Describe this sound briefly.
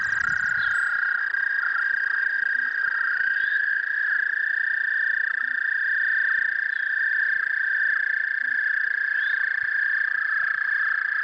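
American toads trilling in chorus: long, steady, high-pitched trills overlapping without a break. This is the breeding call of males gathered at the pond, one of them with its vocal sac inflated.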